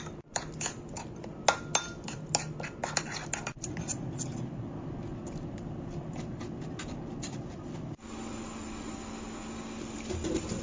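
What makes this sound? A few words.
spoon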